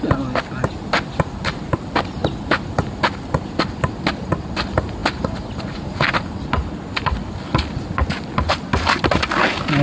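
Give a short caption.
A football being juggled by foot in freestyle practice.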